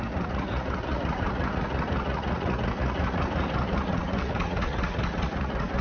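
John Deere two-cylinder tractor engine running at low speed as the tractor creeps along, with an even popping beat that grows clearer about four seconds in.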